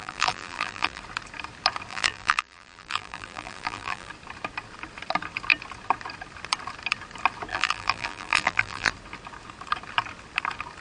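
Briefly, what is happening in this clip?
Raindrops striking the camera's housing close to the microphone.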